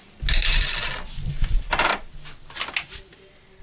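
Fired brass rifle cartridge cases clinking and rattling against one another as cases are picked by hand from a plastic bin: a series of light metallic clicks, loudest about two seconds in.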